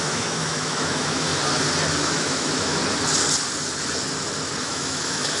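Steady roar of commercial gas wok burners and kitchen extraction, with a short burst of hissing noise about three seconds in.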